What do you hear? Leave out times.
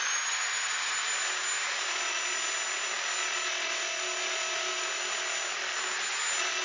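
Electric power drill running at speed with its bit pressed into a smartphone's glass screen, a steady high motor whine.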